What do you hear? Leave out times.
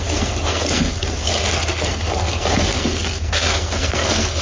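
Plastic bags, bubble wrap and paper rustling and crinkling in irregular handfuls as trash is rummaged through by hand, over a steady low hum.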